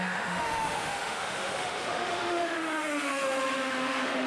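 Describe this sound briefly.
Le Mans prototype race car engines at racing speed.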